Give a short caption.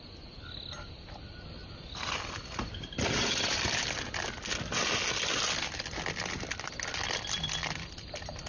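Dry instant noodles crackling as they are broken up by hand in an aluminium mess tin.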